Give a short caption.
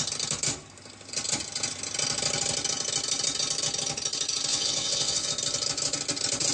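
Wood lathe spinning a firewood blank while a hand turning tool cuts it down to a cylinder: a loud, rapid chattering rasp of steel cutting wood.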